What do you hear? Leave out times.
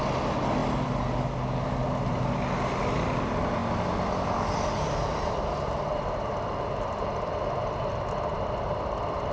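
Steady city road-traffic noise of cars, motorbikes and buses heard from a rider moving alongside the traffic.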